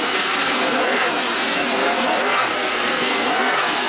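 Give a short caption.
Yamaha YZR-M1 MotoGP bike's inline-four engine revving.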